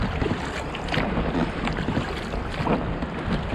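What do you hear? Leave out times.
Seawater slapping and splashing against the hull of an inflatable rowing dinghy in a light swell, with irregular short splashes from the oars. Wind buffets the microphone underneath.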